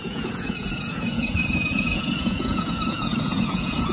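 12-volt ride-on toy Jeep Wrangler's electric drive motors and gearboxes whining steadily as it drives over grass, with a rough low rumble from the wheels. It grows louder as it approaches.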